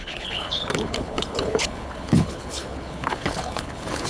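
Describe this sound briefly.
Brass lighter case parts being wet-sanded by hand with P800 waterproof sandpaper and soapy water.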